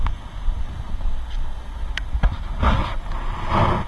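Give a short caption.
City street traffic at a junction.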